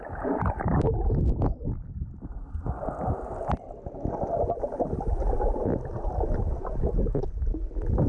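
Muffled underwater sound picked up by a submerged action camera: water churning and bubbles gurgling around swimming snorkelers, with scattered sharp clicks and knocks.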